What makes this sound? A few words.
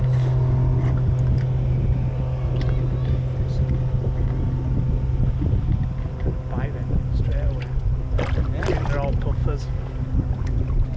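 boat motor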